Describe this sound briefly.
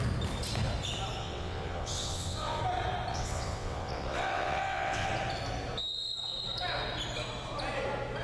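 Basketball game on a hardwood gym floor: a ball bouncing in repeated thuds, with players' voices calling out indistinctly, heard in a large gym hall.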